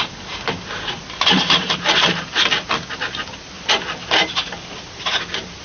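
Paper-backed sandpaper strip rustling and scraping as it is wrapped by hand around a plywood drum-sander drum, with scattered small taps and two sharper clicks past the middle.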